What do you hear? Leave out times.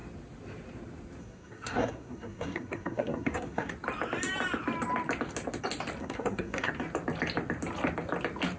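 Rapid, continuous gulping and swallowing as juice is chugged straight from a 1.5-litre plastic bottle.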